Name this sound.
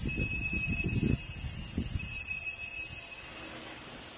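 altar bell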